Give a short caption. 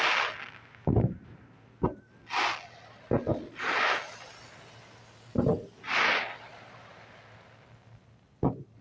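Fireworks display.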